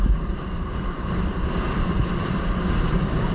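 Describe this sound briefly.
Mountain bike rolling downhill on a loose gravel track: wind buffeting the microphone, with tyres crunching and the bike rattling over stones in many small knocks.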